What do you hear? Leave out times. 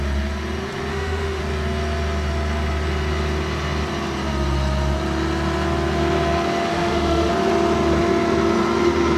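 A compact construction machine's diesel engine runs steadily.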